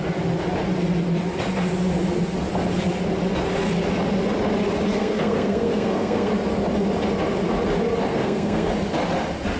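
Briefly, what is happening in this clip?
Maroon ex-Hankyu electric train of the Nose Electric Railway running along the line, heard from inside the car. Its traction motors drone steadily.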